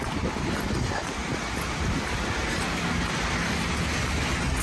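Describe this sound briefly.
Steady rain with footsteps ticking on wet pavement at a walking pace, over a low hum of passing traffic.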